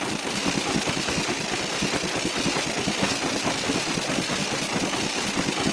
This is a combination of a percussion ratchet and a spinning cloth belt. It can be used as a sound for a toy or any fun whirring thing.